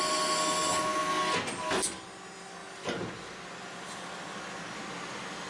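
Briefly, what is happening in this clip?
A 200-ton press brake running through a bend.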